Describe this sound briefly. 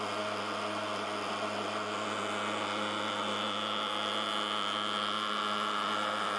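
TS 35A pulse-jet thermal fogger running steadily while fogging, a loud continuous buzzing drone that does not change in pitch or level.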